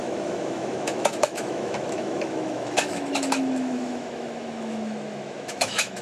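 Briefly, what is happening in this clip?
Dash 8-300's Pratt & Whitney PW123 turboprop engine and propeller winding down after shutdown, heard from inside the cabin.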